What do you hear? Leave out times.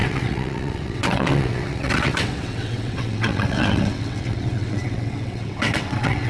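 Chickens or quail clucking and calling from the pens.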